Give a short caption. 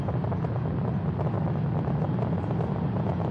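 Kawasaki C-1 jet transport's two engines spooling up to takeoff power.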